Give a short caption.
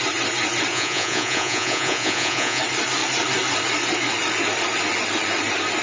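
Electric mixer grinder grinding soaked rice and water into a batter in its steel jar.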